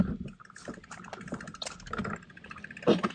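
A child's bicycle getting going on the trail, its tyres still caked with mud: a low rumble with a quick, irregular run of clicks and ticks from the tyres and drivetrain.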